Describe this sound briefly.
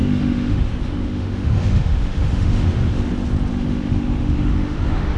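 An engine running steadily at an even pitch, under a heavy low rumble of wind on the microphone.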